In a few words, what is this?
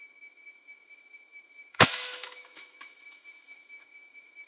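air rifle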